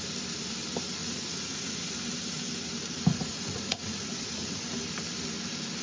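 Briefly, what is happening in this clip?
Beef and onion slices sizzling steadily in a hot frying pan, with now and then a sharp click or scrape of a spatula stirring them.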